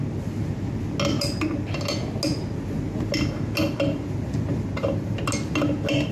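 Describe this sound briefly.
Irregular light metallic clicks and clinks of hands handling fittings and parts inside a Melag 31B autoclave, over a steady low hum.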